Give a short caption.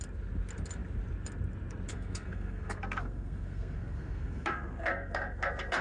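A fishing boat's engine running with a deep rumble under clusters of sharp knocks and clanks.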